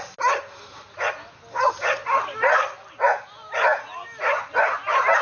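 Dog barking over and over, short sharp barks about two a second.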